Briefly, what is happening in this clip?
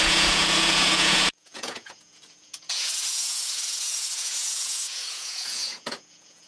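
CNC plasma cutter torch cutting a steel pipe turning on a rotary axis: a loud, steady hiss with a low hum underneath.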